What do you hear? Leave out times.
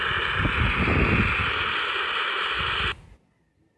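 Shortwave static and hiss from a Grundig G2 Reporter portable radio's speaker as it is tuned near 17 MHz, with no station coming through, and wind buffeting the microphone.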